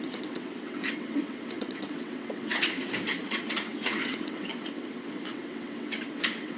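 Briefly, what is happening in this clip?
Scattered light clicks and taps at a computer.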